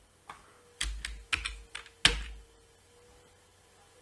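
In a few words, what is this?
keyboard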